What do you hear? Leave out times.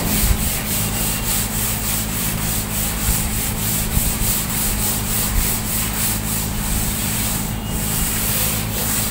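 Blackboard duster wiping chalk off a chalkboard in quick, rhythmic back-and-forth strokes.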